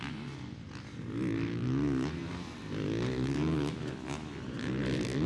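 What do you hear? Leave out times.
Motocross dirt bike engine revving hard and backing off over and over as it is ridden over jumps, the pitch repeatedly rising and falling.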